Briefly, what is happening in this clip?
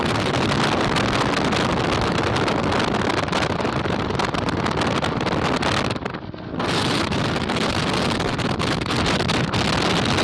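Loud rushing wind on the microphone of a moving vehicle, over the drone of its engine.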